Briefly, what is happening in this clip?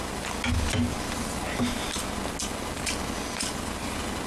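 Chopsticks and a spoon clicking now and then against a stainless steel rice bowl and dishes while eating.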